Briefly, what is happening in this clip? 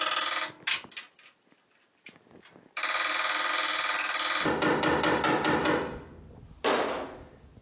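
Body hammer tapping quickly on the steel cab panel of a 1950 Chevy truck, in a string of short bursts of rapid blows that make the thin sheet metal ring, knocking down high spots around the repaired mirror mount.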